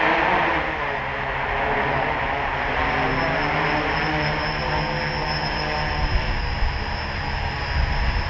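The electric motors and propellers of a small 3D-printed tricopter buzzing in flight overhead. The pitch wavers up and down as the throttle changes.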